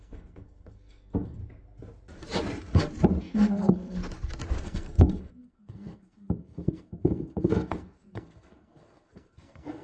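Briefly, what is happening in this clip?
Hands rolling up and shaping a thin sheet of dough on a wooden board: scattered soft knocks and rubbing.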